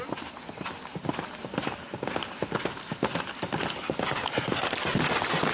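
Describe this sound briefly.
A horse galloping on grass close by.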